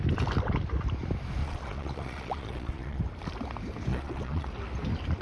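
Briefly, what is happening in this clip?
Wind buffeting the microphone by the sea, with small waves lapping against a concrete seawall.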